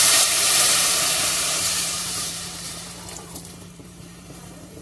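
Water poured into a hot pot of garlic browned in oil: a loud sizzling hiss as it hits the hot fat, fading away steadily over about four seconds.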